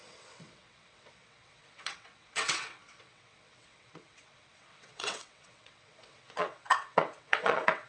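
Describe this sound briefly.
Short clinks and knocks of small craft tools being handled on a tabletop, ending in a quick run of clinks as a paintbrush knocks against a small glass jar.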